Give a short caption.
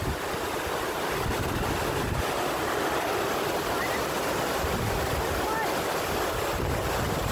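Fast, silty river rushing in a steady wash, with gusts of wind buffeting the microphone.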